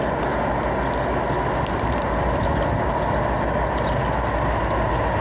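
Class 56 diesel locomotive approaching at a distance, its engine a steady low rumble with a faint even pulse, with light scattered clicks over it.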